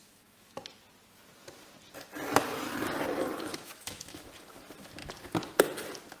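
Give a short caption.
A cardboard package being handled.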